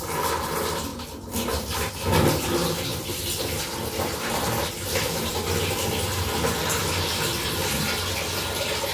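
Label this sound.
running water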